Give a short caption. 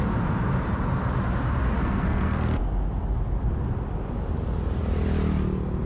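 Highway traffic passing close by: diesel semi-trucks and cars going past with continuous engine and tyre noise.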